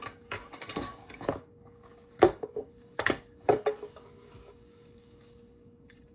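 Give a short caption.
Kitchen containers and spice jars knocking and clinking against the countertop and a stainless steel bowl as seasoning is taken out and sprinkled on fish.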